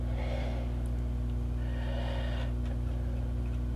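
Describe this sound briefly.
Steady low electrical hum.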